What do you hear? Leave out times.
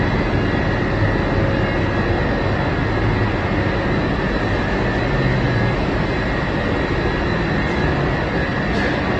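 Steady mechanical drone with a faint high whine running through it, like industrial machinery or ventilation in a large hall.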